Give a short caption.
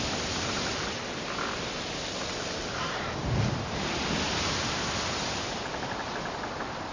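Rough sea surf breaking and washing over a rocky shore: a loud, steady rush of noise that swells and ebbs.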